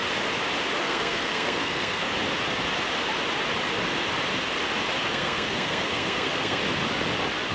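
Large waterfall in heavy flow, a steady, loud rush of water plunging over rock.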